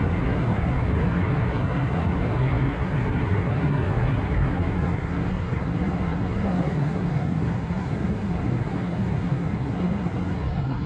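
Docked cruise ship's machinery and ventilation running: a steady low hum under an even rushing noise.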